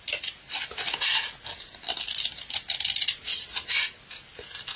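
Small craft scissors fussy cutting around a stamped image in white cardstock: a quiet run of short, irregular snips.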